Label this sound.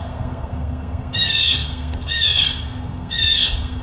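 blue jay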